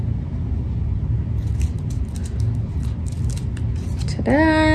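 Small craft scissors snipping through folded paper: a run of short, crisp snips over a few seconds, above a steady low hum.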